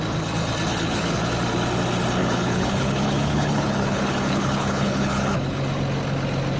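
Fendt Favorit 612 LSA tractor's turbocharged diesel engine running steadily under way, heard from beside the bonnet. Its tone changes abruptly about five seconds in.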